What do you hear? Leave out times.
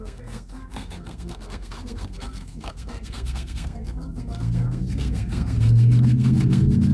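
Cotton swab rubbing and scrubbing over the dusty surface of an old model ship, faint and scratchy.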